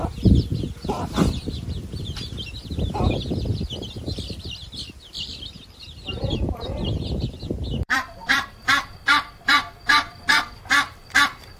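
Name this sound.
duck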